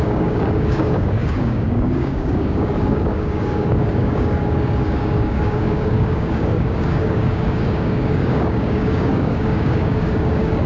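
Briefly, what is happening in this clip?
Sea-Doo Fish Pro personal watercraft's 155-hp engine accelerating.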